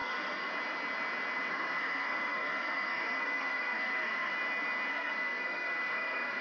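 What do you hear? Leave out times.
Antonov An-225 Mriya's six Progress D-18T turbofans running at taxi power: a steady jet rush with a high whine.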